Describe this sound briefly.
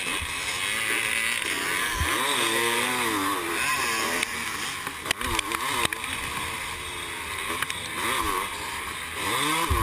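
1978 Husqvarna CR390's single-cylinder two-stroke engine racing on a dirt motocross track, its pitch rising and falling again and again as the throttle is opened and shut.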